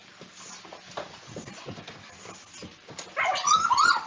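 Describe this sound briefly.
Dog whining and yelping in play.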